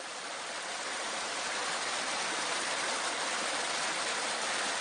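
Shallow brook running over stones, a steady rush of water that fades in and grows slowly louder.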